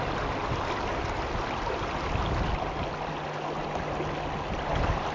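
Gold Creek, a clear mountain creek, flowing steadily: an even rushing of water.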